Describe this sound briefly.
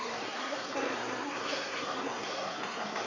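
Insects droning steadily at one high, unbroken pitch over a soft hiss of background noise, with a couple of faint clicks.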